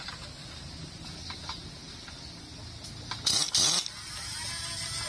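Air impact wrench firing two short bursts about three and a half seconds in, driving in the spring bolts of a Bajaj CT100 clutch pressure plate, then winding down. Before the bursts there are a few light metal clicks.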